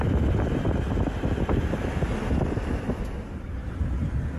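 Strong gusty wind buffeting the microphone: a loud, uneven low rumble with irregular gusts, easing a little about three seconds in. It is the wind ahead of an approaching dust storm.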